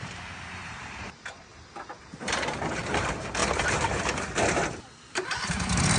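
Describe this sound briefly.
Metal clanks and rattling as a John Deere riding mower is unloaded from a pickup bed down loading ramps.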